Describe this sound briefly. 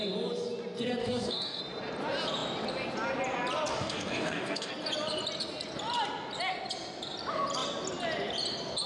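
A basketball bouncing and being dribbled on an indoor court in a large gym, with voices calling and shouting over it throughout.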